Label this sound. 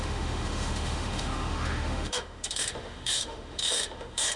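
ratchet wrench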